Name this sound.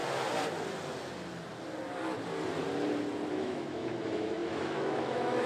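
race car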